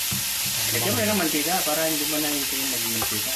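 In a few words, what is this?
frying food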